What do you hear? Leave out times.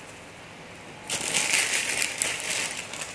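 Plastic bag of dried lavender crinkling as it is handled, in two short bursts.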